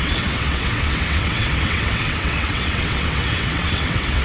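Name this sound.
ambience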